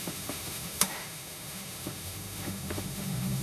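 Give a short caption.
Beef strips and sliced bell peppers sizzling in a frying pan while a wooden spatula stirs them, knocking and scraping against the pan again and again.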